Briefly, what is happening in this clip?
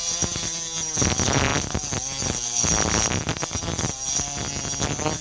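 Small electric motor driving a toy tractor's plastic-bottle auger, whining as the auger drills into sand. It starts shortly after a brief pause, and its pitch wavers and dips as the load changes, with a gritty rattle throughout.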